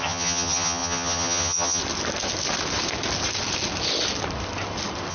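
Loose slate chippings crunching and clicking under feet, a run of small crunches with a louder scuff about four seconds in.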